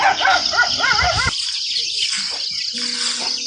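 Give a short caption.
Crickets trilling in a steady, high-pitched chorus, with birds chirping over it in quick, downward-sliding notes.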